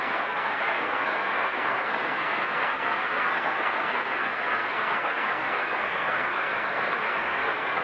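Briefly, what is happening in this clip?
Steady, even hiss with nothing standing out from it: the noise floor of an old videotape soundtrack.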